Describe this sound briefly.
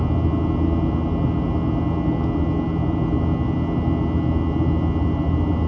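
Jet airliner cabin noise in the climb after takeoff: a constant low drone of engines and airflow, with a few steady whining tones above it.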